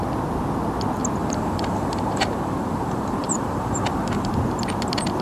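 Steady wind noise on the microphone, with scattered light clicks and a quick run of them near the end from the fishing rod and reel being handled as a fish is hooked.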